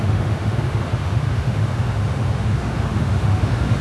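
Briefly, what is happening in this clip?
A car driving through city traffic: a steady low rumble of engine and road noise.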